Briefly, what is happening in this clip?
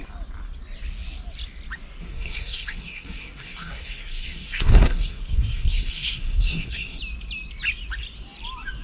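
Several birds chirping and calling.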